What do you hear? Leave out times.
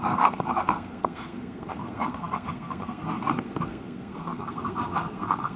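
Glass dip-pen nib scratching across a paper card while writing in cursive.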